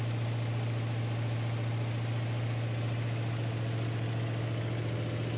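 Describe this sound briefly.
Freshly rebuilt Mopar 318 small-block V8 running steadily through straight pipes during its first-run break-in.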